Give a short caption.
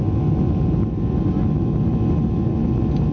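Cabin noise of a Boeing 737-800 taxiing, heard from a window seat over the wing. Its CFM56-7B turbofans run steadily at taxi power: a dense low rumble with a faint steady whine.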